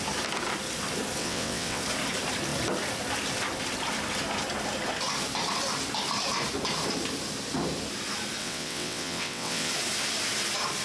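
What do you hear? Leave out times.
Busy restaurant kitchen: food sizzling on a hot pan over the range, with metal plates and utensils clattering.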